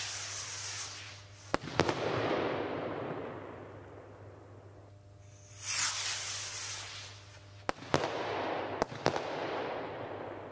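Consumer fireworks battery firing two shots. Each goes up with a hissing rush and bursts about two seconds later in sharp bangs that die away in a long rumbling echo: two bangs for the first, four in two quick pairs for the second.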